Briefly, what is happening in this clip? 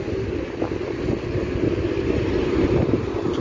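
Passenger fast boat's engines running as it gets under way, with water churning behind it and wind on the microphone.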